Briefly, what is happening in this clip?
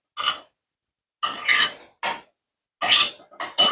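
A metal spoon clinking and scraping against a ceramic bowl in a string of about twenty irregular taps that ring briefly.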